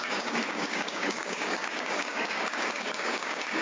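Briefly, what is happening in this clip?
Audience applauding steadily and continuously, many hands clapping without a break.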